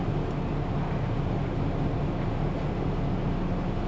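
Diesel railcar engine running steadily, a low even hum.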